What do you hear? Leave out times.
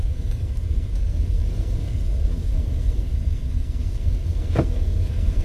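Steady low rumble with a faint hiss inside a pop-up ice-fishing shelter, where a portable propane heater is burning.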